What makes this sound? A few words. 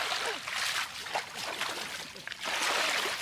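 water splashing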